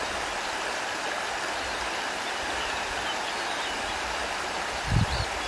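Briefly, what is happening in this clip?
Steady rushing of a flowing stream.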